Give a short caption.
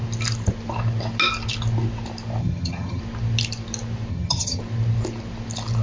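A person chewing spoonfuls of instant noodles.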